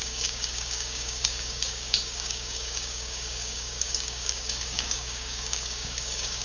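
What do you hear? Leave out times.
A bean sprout and shrimp omelette frying in oil in a frying pan.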